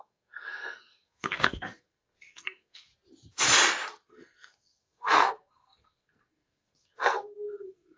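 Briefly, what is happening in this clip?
A man's forceful exhalations while pressing heavy dumbbells overhead.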